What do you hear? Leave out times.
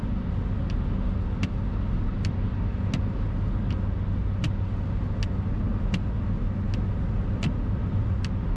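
Steady low rumble of a car's tyres and engine, heard from inside the cabin while cruising on a wet road.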